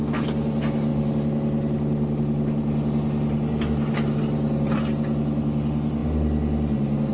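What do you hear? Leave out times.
Yanmar mini excavator's diesel engine running at a steady pitch while digging, with scattered sharp clicks and knocks from the machine.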